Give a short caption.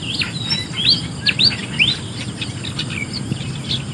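Birds chirping and calling in quick, irregular runs of short notes, with insects in the background.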